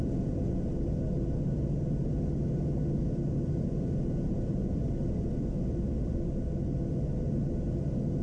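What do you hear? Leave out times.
Inside the cabin of a Boeing 737-700 while it taxis, its CFM56-7B turbofan engines are running at idle. The sound is a steady low rumble with faint, steady whining tones above it.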